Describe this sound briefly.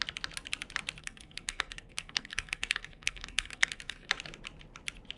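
Steady typing on a Keychron Q1 aluminium mechanical keyboard in stock form, with lubed Cherry MX Black Hyperglide linear switches, stock foam and WOB PBT Cherry-profile keycaps. The typing comes in runs of clacks with short pauses between them, and a metallic case ping rings under the keystrokes.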